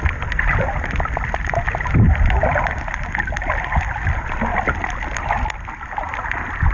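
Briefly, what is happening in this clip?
Underwater sound of a GoPro Session camera moving through shallow seawater: steady sloshing and gurgling with many small crackling clicks and a few dull low thumps scattered throughout.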